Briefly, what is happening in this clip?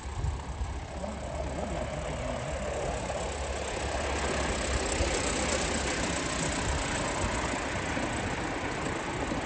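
O gauge live steam GNR Atlantic model locomotive running past.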